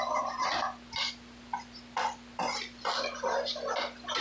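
Wire whisk beating a runny egg mixture in a stainless steel bowl: faint, irregular clinks of the wires against the metal amid wet sloshing.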